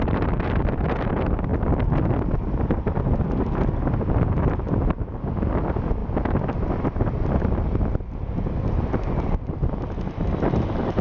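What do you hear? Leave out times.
Wind buffeting the microphone of a camera carried on a moving scooter, with traffic mixed in: a loud, steady rumble that dips briefly a few times.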